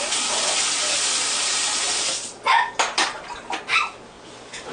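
A steady hissing rush for about two and a half seconds that stops abruptly, followed by a handful of short knocks and clatters.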